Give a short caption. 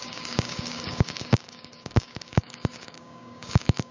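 MIG welding arc crackling and spitting as the wire feeds into a wide 10 mm gap in steel plate. It starts with two short bursts.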